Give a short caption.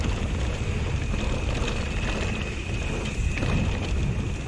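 Mountain bike rolling fast down a dirt trail: wind buffeting the camera microphone, along with tyre noise and rattling from the bike, and a steady high whine running underneath.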